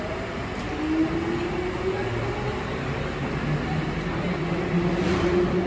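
London Underground 1996 Stock train running, with a steady rumble of wheels on rail and a traction-motor whine that rises slowly in pitch from about two seconds in as the train picks up speed.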